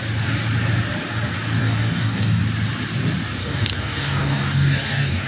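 An engine running steadily with a low hum, its pitch stepping up a little about halfway through, and a couple of light clicks.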